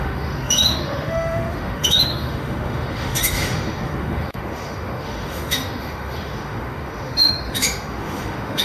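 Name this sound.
finch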